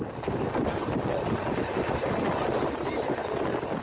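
Running noise of a moving passenger train heard from an open coach doorway: a steady rumble with irregular rattling and clatter, and wind on the microphone.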